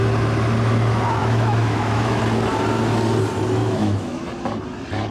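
Heavy truck's diesel engine revved hard as it passes close by. It holds a steady high note, then the note breaks up about three and a half seconds in.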